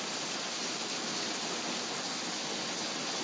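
Heavy summer rain falling outdoors, a steady hiss of rain with no breaks.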